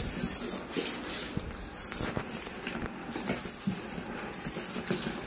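Young scops owls hissing over and over, a string of short raspy hisses about one a second. Light knocks from the wire cage and cardboard box being handled come in between.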